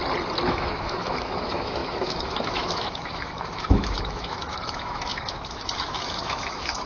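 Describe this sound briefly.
Spring water running through a plastic funnel into a plastic jug as it fills, with scattered knocks of the jugs and funnel being handled.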